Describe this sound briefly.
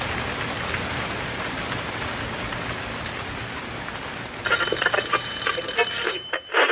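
Steady rain falling.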